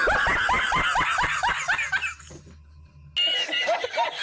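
A man laughing hard in quick, repeated high-pitched peals, stopping about two seconds in; after a short pause another man's laughter starts up.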